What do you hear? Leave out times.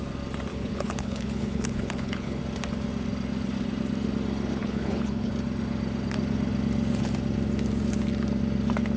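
Pickup truck engine running steadily at low speed as the truck crawls along a rough forest trail, with scattered sharp clicks and cracks from the tyres rolling over sticks and twigs.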